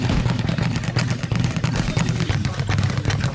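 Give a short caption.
Speed bag being punched in a fast, continuous rattle of quick impacts as the bag rebounds off its platform, over a steady low hum.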